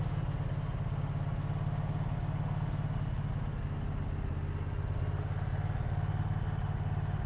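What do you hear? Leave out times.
Generac GP15000E 15,000-watt portable generator engine running steadily and loud, freshly electric-started from cold in below-freezing air with the choke pulled.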